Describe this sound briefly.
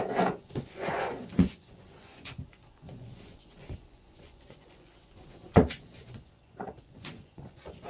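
Cardboard shipping box being handled and opened: irregular rubbing and scraping of cardboard flaps, with a few sharp knocks as the box is moved about.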